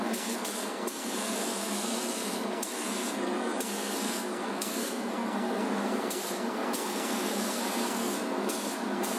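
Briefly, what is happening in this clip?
Compressed-air paint spray gun (gravity-feed) hissing, cut by many short breaks as the trigger is let off between passes, over a steady droning hum.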